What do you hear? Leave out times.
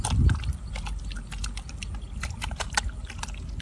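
Bare hands squelching, slapping and smoothing wet mud to shape a pit wall.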